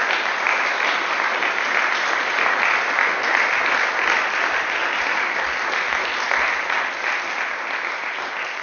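Audience applause in a concert hall, a dense, steady clapping that starts to die away near the end.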